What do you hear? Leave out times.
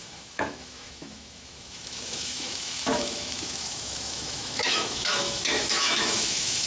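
Fajita meat and sliced peppers and onions sizzling steadily on a hot flat-top griddle, with sharp clicks and scrapes of a metal spatula and tongs as the beef is lifted off and the vegetables are tossed.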